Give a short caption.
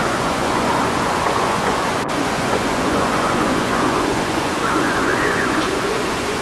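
After-rain city ambience.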